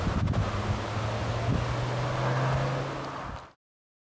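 A motor vehicle's engine humming steadily, edging slightly higher and louder, over gusty wind with a few low thumps of wind on the microphone about half a second in. The sound cuts off abruptly shortly before the end.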